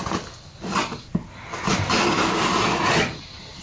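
Pocket knife blade cutting the packing tape on a cardboard box: a few sharp taps and scrapes, then a longer rasping cut that lasts about a second.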